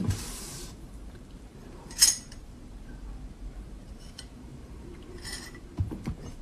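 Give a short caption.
A ceramic mug knocking on a desk.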